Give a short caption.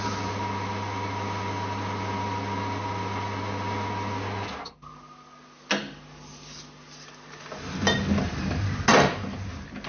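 Metal lathe running with a steady hum and a thin high whine while facing a cast aluminium bandsaw table bolted to its faceplate.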